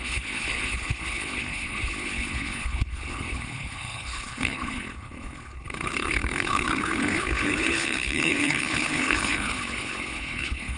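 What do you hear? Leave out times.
Dirt bike engine revving up and down over and over as the rider works the throttle and gears on a rough motocross track, heard from a helmet-mounted camera. The sound drops off briefly several times, when the throttle is shut.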